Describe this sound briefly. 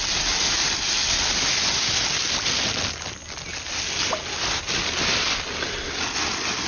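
Tilapia splashing and sloshing at the surface of a fish pond.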